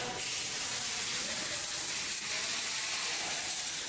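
A nozzle hissing steadily, loud and high, from about half a second in, while the removed CVT transmission oil pan is cleaned.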